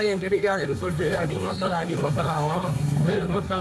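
A man speaking continuously in Tamil, over a steady low background hum.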